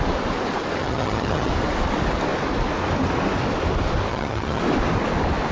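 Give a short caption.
Small sea waves washing and breaking against the rocks of a breakwater, with wind buffeting the microphone in gusts.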